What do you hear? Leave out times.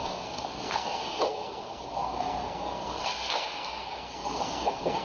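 Ice hockey skate blades scraping and carving on the ice, with a dozen or so sharp clacks of sticks and puck at irregular moments.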